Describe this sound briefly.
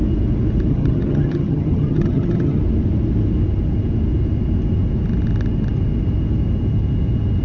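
Boeing 737-300's CFM56-3 turbofans at takeoff thrust, heard from a cabin window seat over the wing: a loud, steady rumble with a thin steady whine on top and occasional light knocks, through the takeoff roll and lift-off.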